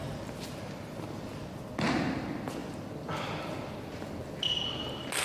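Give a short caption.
Near quiet, broken by a handful of light, sharp clicks of a table tennis ball bouncing.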